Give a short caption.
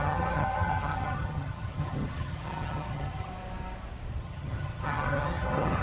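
Truck air horns sounding three long, steady multi-tone blasts.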